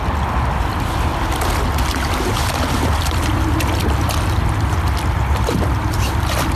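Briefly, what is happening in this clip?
Shallow creek water running steadily, with scattered small splashes and ticks from a dog wading in it.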